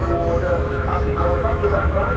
Silverstone Circuit, Towcester, UK - British Motorcycle Grand Prix 2018 ... moto grand prix ...
British Motorcycle Grand Prix 2018 ... moto grand prix ... qualifying two ... national pits straight ... lavalier mics clipped to baseball cap ...